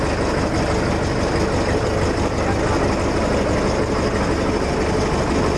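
Jessop road roller's diesel engine running steadily at close range, a loud, even low rumble with no change in pace.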